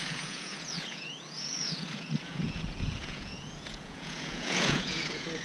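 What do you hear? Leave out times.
RC drift car's motor whine rising and falling in pitch as the car speeds up and slows while driving around, over the hiss of its tyres on asphalt.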